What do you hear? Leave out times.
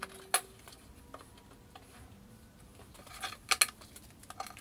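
Small metal parts and screws clicking, clinking and knocking on a workbench while a laser cutting platform is assembled with a screwdriver.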